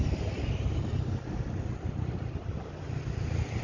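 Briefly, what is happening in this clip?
City road traffic.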